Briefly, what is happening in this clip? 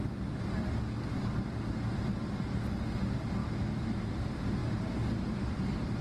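Steady low rumble inside the cabin of a Boeing 777 taxiing, its jet engines at taxi power and the airframe rolling over the taxiway.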